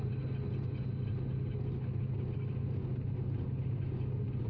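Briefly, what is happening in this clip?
Diesel-electric locomotive running steadily under way: an even, loud engine drone with several steady whining tones above it.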